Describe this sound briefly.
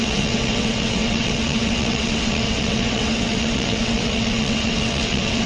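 Generator engine running steadily, a constant drone with a steady hum and a fast low throb underneath.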